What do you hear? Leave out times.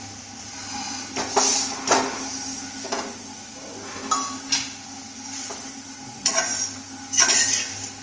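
Steel spoon stirring and scraping food in a hot iron pan: irregular clicks and knocks of metal on metal over a steady sizzle of frying.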